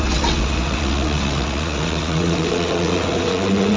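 Heavy diesel truck engine running with a steady low drone.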